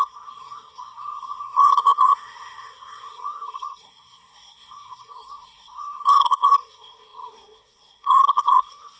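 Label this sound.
zebra dove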